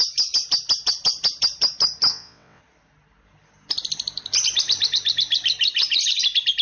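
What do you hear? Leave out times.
Lovebird ngekek: a long, very rapid, high chattering trill that runs almost without a break.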